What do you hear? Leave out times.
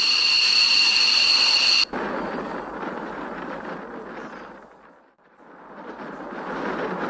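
Jet engines of a B-2 Spirit bomber (four General Electric F118 turbofans).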